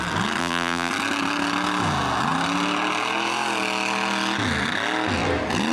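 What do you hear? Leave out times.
Mega mud truck's big engine revving hard and easing off over and over.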